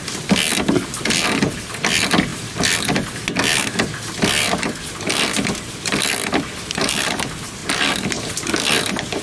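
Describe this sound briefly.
Hand ratchet wrench clicking in repeated runs of strokes as the bolts holding the new rear beam bushings are tightened.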